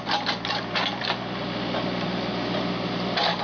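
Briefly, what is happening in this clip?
JCB 3DX backhoe loader's diesel engine running steadily while the backhoe digs, with repeated clusters of sharp clicks and knocks from the arm and bucket working in the soil.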